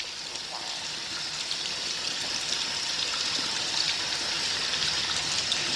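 Rain ambience at the opening of a chill-out track: a steady hiss of rainfall with faint scattered drops, slowly getting louder.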